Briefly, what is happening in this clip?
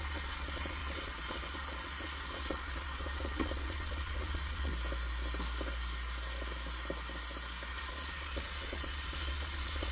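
Saachi espresso machine's steam wand hissing steadily with its tip in a stainless steel pitcher of cold full-fat milk, swirling and heating it, over a low hum.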